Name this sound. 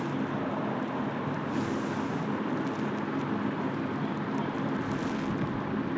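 parakeet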